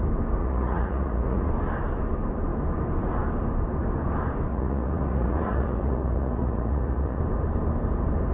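Steady road noise of a car driving at speed, heard from inside the cabin: a low rumble of engine and tyres on asphalt.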